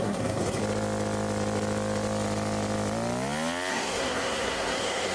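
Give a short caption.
PAW 60 RC model diesel engine, a two-stroke swinging a wooden propeller, started by hand with no electric starter.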